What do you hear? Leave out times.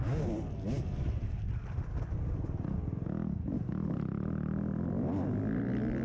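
2002 Yamaha YZ250 two-stroke single-cylinder engine revving hard and easing off again and again as the bike is ridden, its pitch rising and falling with throttle and gear changes. It is heard close up from a helmet-mounted camera.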